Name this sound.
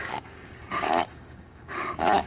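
dog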